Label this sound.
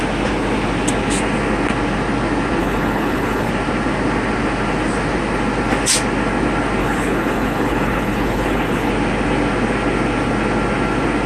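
hum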